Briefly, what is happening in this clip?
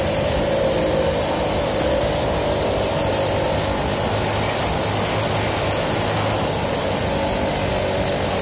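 A loud, steady machine noise that runs without a break and has no separate blows or strokes in it.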